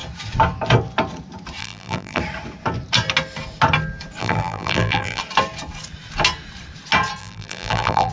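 Steel brake shoes, springs and adjuster of a van's rear drum brake clicking and clinking against the backing plate as they are worked into place by hand: irregular metallic clicks and clanks, some with a short ring.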